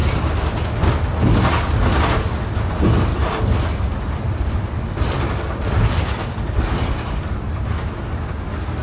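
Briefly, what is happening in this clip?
2019 New Flyer XD60 articulated diesel bus under way, heard from inside: steady engine and road rumble with frequent rattles and knocks from the body.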